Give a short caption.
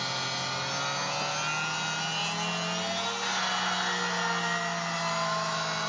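Auto lens groover running, its small grooving wheel cutting a groove into the edge of an eyeglass lens as the lens slowly turns in the chuck. The motor gives a steady hum, and the whine slowly rises and falls in pitch as the lens edge passes the wheel.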